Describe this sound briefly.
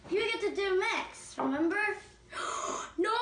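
Young girls talking, though little of it is clear words, with many short plastic clicks and knocks from a slime-making kit being stirred and handled on a table.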